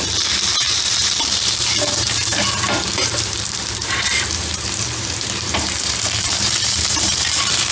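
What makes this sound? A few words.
frying fish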